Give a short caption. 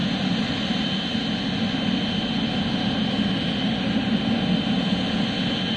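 Boeing 777-300ER's GE90 turbofan engines running loud and steady, with a steady high whine over the broad noise.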